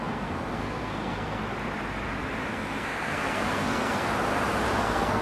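Road traffic noise, with a car passing on the road and swelling to its loudest about five seconds in.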